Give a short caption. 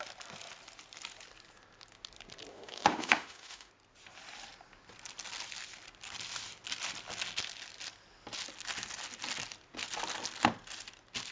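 Cardboard packaging being handled and opened, with scattered sharp clicks and knocks.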